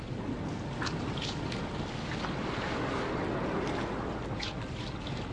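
Fishing boat under way at sea: a steady rush of engine and water with wind buffeting the microphone, and a few brief splashes.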